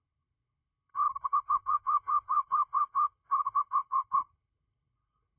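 Zebra dove (perkutut) calling: a rapid run of short cooing notes, about five a second, with a brief break midway.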